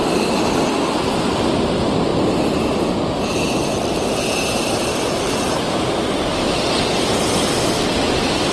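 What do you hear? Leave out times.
Ocean surf washing up over the sand around the angler's feet, a steady rush of noise.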